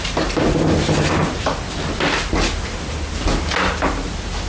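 Soft handling sounds: a few brief knocks and rustles as a plastic water bottle and a towel are handled on a kitchen counter, the loudest knock about three-quarters of the way through.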